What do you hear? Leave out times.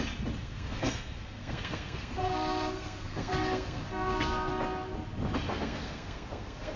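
Moving passenger train, its wheels clattering over rail joints and points.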